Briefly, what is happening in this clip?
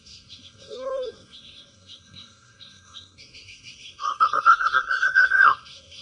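Common hill myna whistling.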